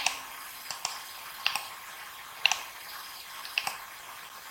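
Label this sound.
computer mouse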